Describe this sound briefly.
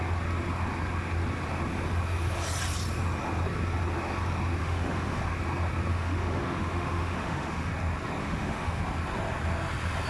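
Steady low drone of a vehicle travelling along a road, with wind noise on the microphone.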